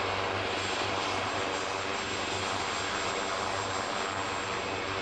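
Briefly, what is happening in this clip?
Leonardo AW139 helicopter running on the ground at taxi power: its twin Pratt & Whitney PT6C-67C turboshaft engines give a steady high turbine whine over a constant low rotor hum and the rush of the main rotor.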